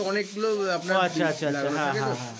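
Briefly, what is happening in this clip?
Men's voices talking, over a continuous run of quick rubbing strokes.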